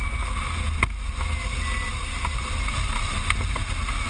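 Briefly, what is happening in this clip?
Steady wind rushing over the microphone of a hang glider's camera in flight, a heavy low rumble. Under it a hang glider variometer beeps faintly and repeatedly, its pitch wavering up and down.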